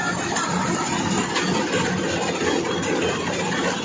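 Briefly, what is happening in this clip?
Guru Nanak 985 combine harvester running steadily under load, its engine and working machinery making an even mechanical noise while it harvests paddy and unloads grain.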